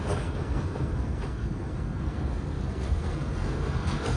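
New York subway train rolling past close alongside the platform: a steady, loud rumble of wheels and running gear, with a few clicks as the wheels cross rail joints.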